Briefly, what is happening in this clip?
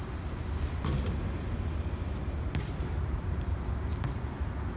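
A basketball bouncing on a concrete court. The bounces come quicker and fainter as it settles.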